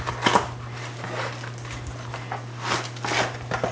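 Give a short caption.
A cardboard pizza box being opened and handled.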